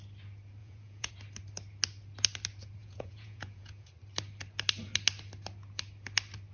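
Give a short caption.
Plastic links of a snap-and-click chain fidget toy clicking sharply as they are bent to new angles, in irregular runs of clicks with short pauses between them.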